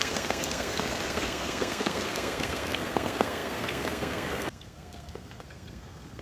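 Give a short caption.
Heavy tropical rain falling steadily, a dense patter of drops on leaves and stones.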